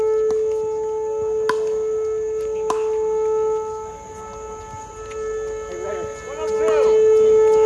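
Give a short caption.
A steady droning hum with a stack of overtones throughout, joined by a faint steady high-pitched buzz.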